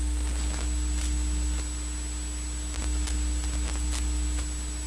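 Steady electrical mains hum that swells louder for a second or two near the start and again in the middle, with a few faint clicks and one sharp click right at the end.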